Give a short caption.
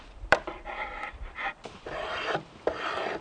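Drawknife shaving a wooden handle blank, each pull of the blade a short rasping scrape.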